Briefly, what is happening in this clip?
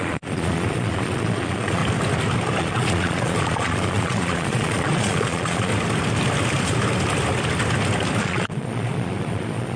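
Running water, a steady rush with many small splashes and crackles.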